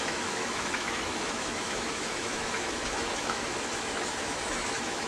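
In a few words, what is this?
frying potatoes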